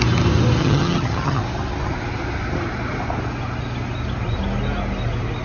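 A steady low mechanical hum during diesel fuelling, a little louder for about the first second, with traffic noise from the road behind it.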